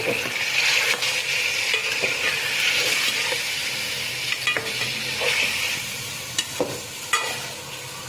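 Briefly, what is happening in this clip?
Raw chicken pieces frying in hot ghee in a metal pot, a steady sizzle, while a metal ladle stirs them and scrapes against the pot.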